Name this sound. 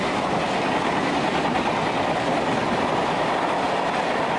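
train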